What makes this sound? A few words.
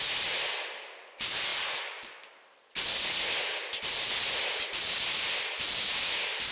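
rifle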